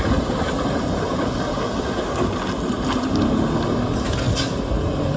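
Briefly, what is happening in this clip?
Vintage three-axle trolleybus passing close by and driving away, a steady low rumble with a few faint clicks.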